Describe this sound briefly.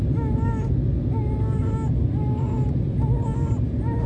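Steady low roar of a jet airliner's engines and airflow heard inside the cabin during the descent to land. Over it, a high-pitched voice makes short wordless sounds that rise and fall.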